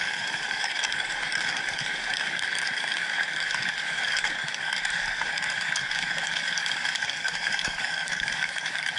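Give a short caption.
Underwater sound picked up by a submerged camera.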